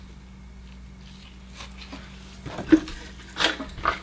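A few small sharp clicks and taps from items being handled on a table, the loudest about three seconds in and another shortly after, over a faint steady hum.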